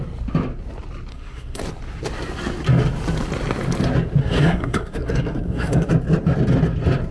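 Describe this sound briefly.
Irregular knocks, clanks and scraping as a steel box wood stove and its stovepipe sections are handled and set down on gravel.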